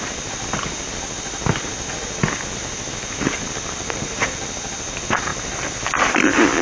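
Footsteps scuffing on a rocky trail, about one step a second. A denser run of louder scuffs and rustling comes near the end.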